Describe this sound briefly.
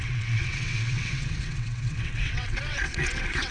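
Skis running over snow with wind rushing across the pole-mounted camera's microphone.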